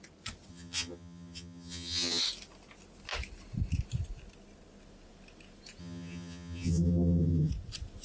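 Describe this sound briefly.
Small clicks, taps and scrapes of the plastic shell and internal parts of a ROCCAT Kain 202 mouse and a small screwdriver being handled during reassembly.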